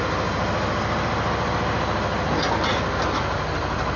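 Small narrow-gauge diesel locomotive's engine running steadily, a low rhythmic rumble. A short knocking noise about two and a half seconds in.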